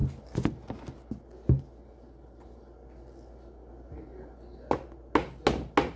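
A metal spoon knocking and tapping against a plastic cup while thick ice-cream milkshake mix is spooned and packed into it. There are a few dull knocks at first, then a quick run of sharp taps, about four or five a second, near the end.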